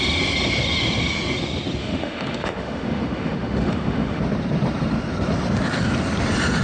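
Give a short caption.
Double-deck electric suburban trains running past on the tracks.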